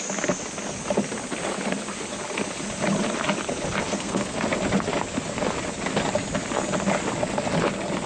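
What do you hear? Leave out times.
Summer cicadas droning steadily in a forest.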